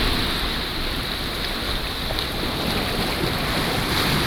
仁愛村, Nangan Township - sound of the waves
sound of the waves, On the beach